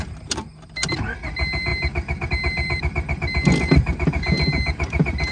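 Honda Civic engine being cranked by its starter, a rapid even chugging that pauses briefly about a second in and then resumes, without catching. The engine has been drained of oil and filled with spray foam, and the owner wonders whether the tank is out of gas. A high beeping sounds about once a second over it.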